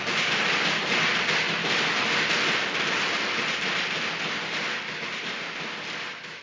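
A long string of firecrackers crackling in a rapid, continuous stream of pops, fading away near the end.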